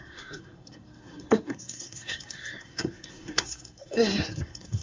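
A key ring jingling with a few sharp clicks, as the car's keys are handled; a short falling tone sounds about four seconds in.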